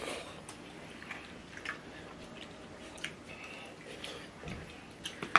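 People slurping and chewing forkfuls of noodles, with scattered small clicks and smacks throughout and a louder short burst of sound about five seconds in.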